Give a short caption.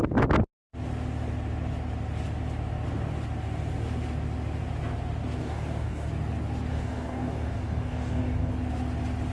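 A ship's engine machinery droning steadily, as several constant low hums. The opening moment is loud wind noise on the microphone that cuts off abruptly.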